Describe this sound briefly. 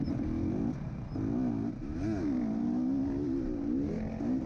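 Enduro dirt bike engine, heard from on board, revving up and down continually as the throttle is worked over a rough, muddy dirt track.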